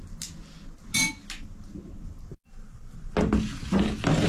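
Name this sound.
pizza tray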